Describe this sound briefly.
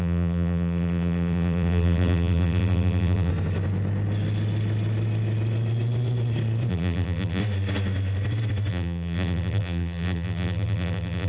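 Six brushless motors (750Kv Turnigy NTM) spinning 10-inch propellers on a hexacopter, heard close up from the onboard camera as a loud steady drone.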